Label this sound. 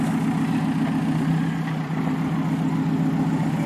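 car engine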